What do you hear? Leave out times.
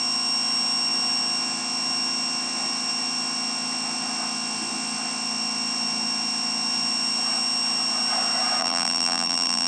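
Pressure washer running with a steady high whine.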